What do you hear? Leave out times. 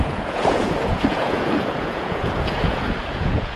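River water rushing and splashing around a kayak's hull as it paddles through choppy current, with paddle blades dipping and splashing. Wind buffets the microphone.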